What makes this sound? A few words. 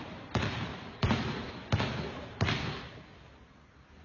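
basketball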